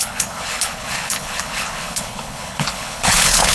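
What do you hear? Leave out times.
Spinning reel during a fight with a hooked lake trout. A few light clicks.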